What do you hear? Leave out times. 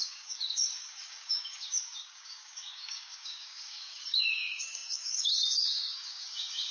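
Several small birds singing.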